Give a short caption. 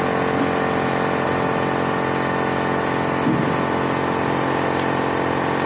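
A steady mechanical hum made of many fixed tones.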